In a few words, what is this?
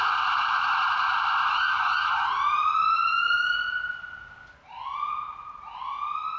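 siren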